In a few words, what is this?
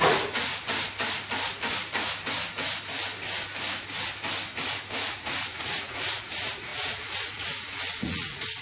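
spray bottle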